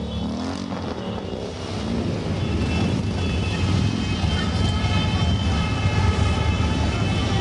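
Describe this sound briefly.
A large group of Harley-Davidson V-twin motorcycles running together at slow parade pace, with a steady low engine drone. Horns sound several times over it.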